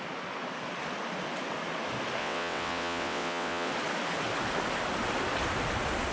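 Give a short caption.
Shallow rocky river rushing steadily over stones.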